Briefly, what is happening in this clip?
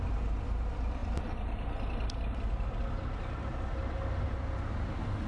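Steady city street traffic.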